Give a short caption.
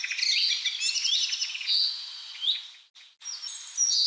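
A chorus of many small birds chirping and singing at once, with short calls and quick repeated trills overlapping.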